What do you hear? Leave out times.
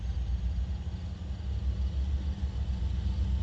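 Diesel locomotives of an approaching freight train rumbling steadily, a deep low sound, with a few brief faint ticks.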